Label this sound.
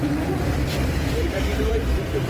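vehicle engine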